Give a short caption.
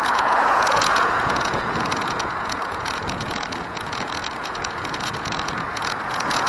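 Road traffic.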